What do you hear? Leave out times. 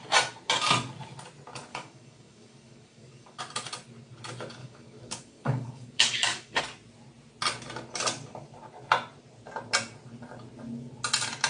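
Irregular clicks and clinks of small steel parts (bolt, square nut and Allen key) being handled and fitted into the clamp of an angle grinder stand, with occasional knocks against the stand's base, over a low steady hum.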